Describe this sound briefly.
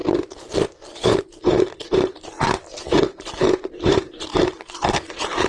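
Close-up crunching of hard ice chunks between the teeth, rapid repeated crunches with a couple of short pauses.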